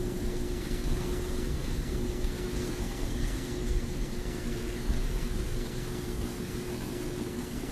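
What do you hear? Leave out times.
Kubota farm tractor's diesel engine running steadily as it pulls a loaded trailer.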